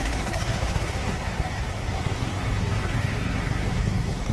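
Road traffic at a checkpoint: vehicle engines running with a steady low rumble, and a faint steady whine in the second half.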